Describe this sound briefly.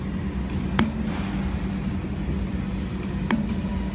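400 W handheld fiber laser welding machine at work.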